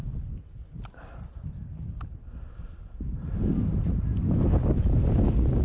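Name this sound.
wind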